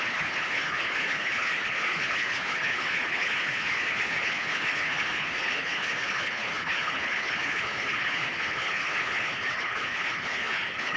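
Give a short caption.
A marching festival drum band of painted bass and snare drums playing together, heard as a loud, dense, continuous din.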